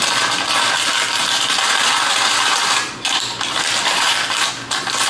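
Crinkling of a paper-and-plastic MRE flameless ration heater bag as it is handled and folded around a food pouch, over the fizzing of the water-activated heater inside.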